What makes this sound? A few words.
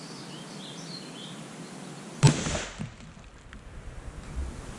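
rifle shot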